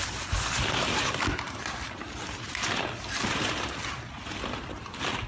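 Hollow plastic ball-pit balls rustling and clicking against each other as a toddler crawls in among them, with scattered sharp knocks.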